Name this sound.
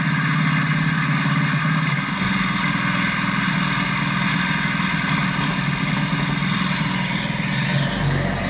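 small engine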